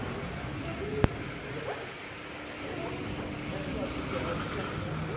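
Pedestrian street ambience: indistinct voices of passers-by over a steady background hum, with one sharp click about a second in.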